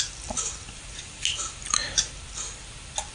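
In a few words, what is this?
computer mouse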